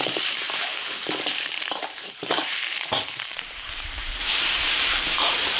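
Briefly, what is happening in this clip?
Blanched beef ribs sizzling in hot oil in an iron wok while being stirred, with repeated sharp knocks and scrapes.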